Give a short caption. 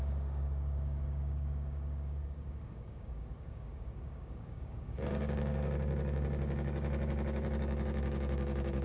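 Semi truck's diesel engine heard from inside the cab, with the engine brake (Jake brake) on in long stretches.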